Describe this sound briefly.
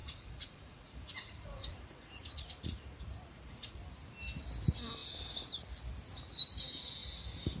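Wild birds chirping and calling on and off.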